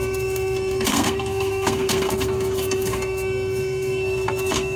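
Metal window regulator being worked by hand out of a door's inner panel: a sharp metal clank about a second in, then small knocks and rattles, over a steady hum.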